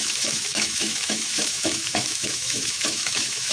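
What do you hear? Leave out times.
Eggs sizzling in hot oil in a metal wok while a metal spatula breaks and scrambles them into crumbs, scraping and tapping against the pan.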